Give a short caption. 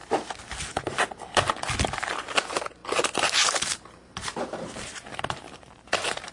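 Plastic shrink-wrap crinkling and a cardboard trading-card box being handled and pried open, in irregular rustles with sharp clicks and crackles.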